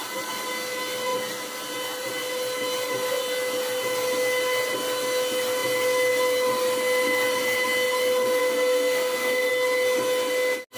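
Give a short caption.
CNC router spindle running with a steady high whine while its bit carves a pyramid pattern into a wooden board, the cutting noise swelling and easing as the head moves.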